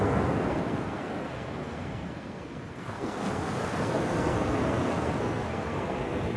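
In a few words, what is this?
ocean waves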